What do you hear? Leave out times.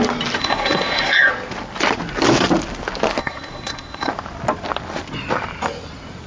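Footsteps on gravel and a run of clunks and rattles as a Jeep Wrangler's rear swing-out tailgate and spare-tire carrier are unlatched and swung open.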